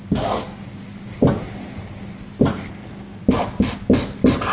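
Marker writing on a whiteboard: a few separate scratchy strokes, then a quick run of short strokes in the last second and a half.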